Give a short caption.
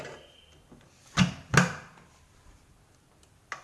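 Kitchen clatter as a metal cooking pot and utensils are handled and set down: a string of separate knocks and clinks.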